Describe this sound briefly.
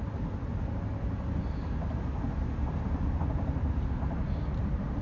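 Steady low rumble of engine and road noise heard inside a car's cabin, with no voice over it.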